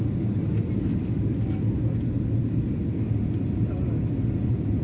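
Cabin noise of a Boeing 737-800 in flight, heard from a window seat beside the wing: the steady low roar of its CFM56-7B turbofan engines and the airflow, with a constant low hum underneath.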